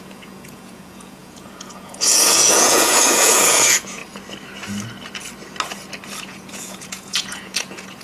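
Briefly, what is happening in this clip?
Close-up eating sounds: biting and chewing crispy battered sweet-and-sour pork and black bean noodles.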